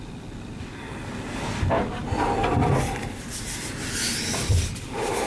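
A 15-inch MacBook Pro slid and turned around on a tabletop: rubbing and scraping starting about one and a half seconds in, with soft knocks about two and a half and four and a half seconds in.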